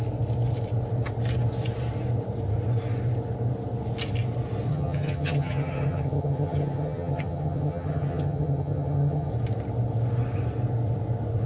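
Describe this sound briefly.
An electric motor running with a steady low hum, with a faint steady higher tone over it.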